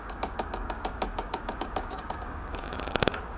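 Model railway ballast sprinkled from a teaspoon onto the track, making a run of light, even ticks, about seven a second. About two and a half seconds in comes a short, louder rattle.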